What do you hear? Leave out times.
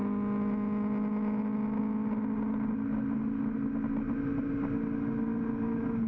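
Mk1 Toyota MR2 race car's four-cylinder engine heard from inside the stripped cabin under hard acceleration, its pitch climbing steadily.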